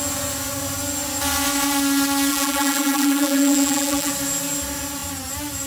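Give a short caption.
Multilaser Falcon 4K GPS quadcopter drone in flight, its four propellers giving a steady, many-pitched buzzing whine.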